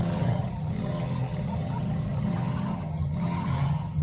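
Side-by-side UTV engine revving up and down while crawling, its pitch rising and falling every second or so.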